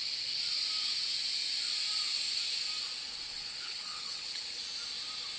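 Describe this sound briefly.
Insect chorus in the forest, a steady high-pitched drone.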